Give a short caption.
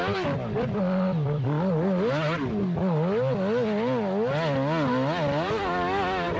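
High-horsepower hill-climb dirt bike engine, recorded close from the bike, revving hard up and down over and over as the throttle is worked under load on a steep climb.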